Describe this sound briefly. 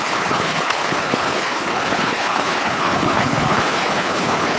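Steady rush of a rain-swollen beck tumbling over small rocky cascades below a waterfall, with faint irregular low thumps throughout.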